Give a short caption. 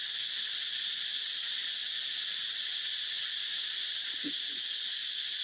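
Steady chorus of insects, an even high-pitched drone with no breaks in rhythm.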